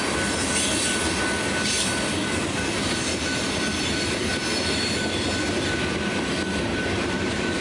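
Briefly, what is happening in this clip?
Freight train's tank cars and covered hoppers rolling past at a steady pace: a continuous rumble of steel wheels on rail with a few sharp clanks, and a thin steady high tone over it.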